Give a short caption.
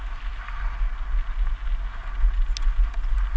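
A mountain bike descending a gravel trail: wind buffets the helmet camera's microphone over the steady noise of the tyres rolling on gravel.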